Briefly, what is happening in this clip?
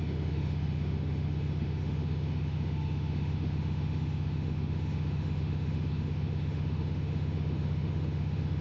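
KiHa 40 diesel railcar under way, heard from inside the car: steady diesel engine and running noise.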